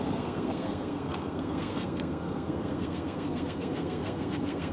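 A boat engine running with a steady low hum; from about three seconds in, a fast, regular rasping tick joins it, several strokes a second.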